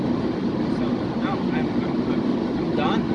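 Steady drone of a car's engine and tyres heard from inside the cabin while driving.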